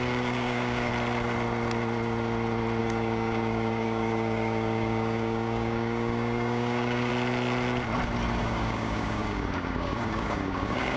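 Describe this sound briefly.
Sport motorcycle engine running under way.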